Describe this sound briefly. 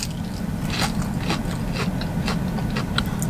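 A person chewing a mouthful of mozzarella stick, with scattered small clicks.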